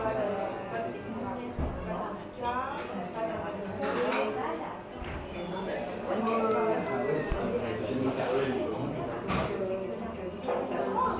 Pl. aux Roues, Auray, França - L'épicerie
FR: Ambiance dans un petit restaurant.
EN: Restaurant ambience.
Recorder : Tascam DR07 internal mics
France métropolitaine, France, February 2022